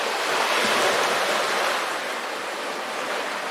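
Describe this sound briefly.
Small sea waves washing over rocks and pebbles at the shoreline.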